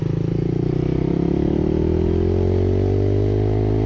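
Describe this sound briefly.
Dirt bike engine running at a steady speed.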